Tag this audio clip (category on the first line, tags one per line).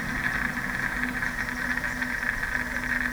Soundscapes > Nature
Dendrophone
field-recording
natural-soundscape
nature
raspberry-pi
sound-installation
soundscape
weather-data